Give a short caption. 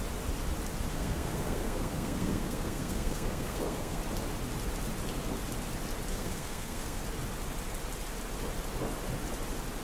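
Thunderstorm recording: steady heavy rain.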